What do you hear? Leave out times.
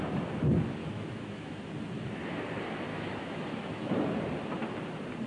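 Steel plate mill working: a steady rushing hiss with heavy low rumbles and thuds.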